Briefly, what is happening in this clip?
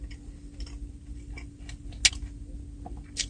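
A man chewing a mouthful of chicken biscuit.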